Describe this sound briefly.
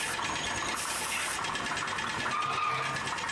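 Compressed-air paint spray gun hissing in short bursts as it sprays paint.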